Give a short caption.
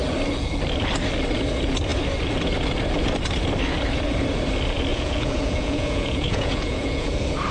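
Schwinn Axum DP mountain bike ridden fast on a sandy dirt trail: steady wind rush on the camera microphone over the rumble of the tyres rolling on sand and dirt.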